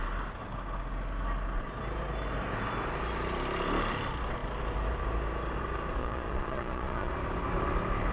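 Motorcycle engine and road noise while riding: a steady running drone with a faint whine, swelling slightly a couple of times as it moves through traffic.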